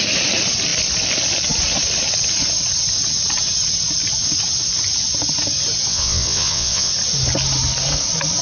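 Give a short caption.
A steady, high-pitched drone of insects (a cricket or cicada chorus) in tropical forest.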